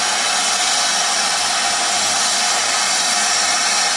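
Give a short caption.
BR Standard Class 5 steam locomotive 73050 standing and letting off steam.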